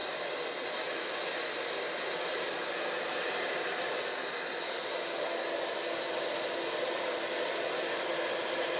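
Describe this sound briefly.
Handheld hair dryer running steadily, blowing air while hair is blow-dried.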